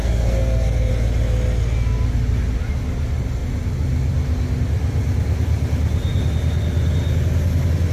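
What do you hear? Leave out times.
A passenger train of stainless-steel coaches rolling along beside the platform.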